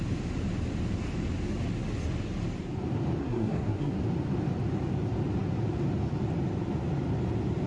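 Steady cabin noise of a Boeing 787 airliner in flight: a deep, even rush of airflow and engine noise. The lowest rumble drops a little about two and a half seconds in.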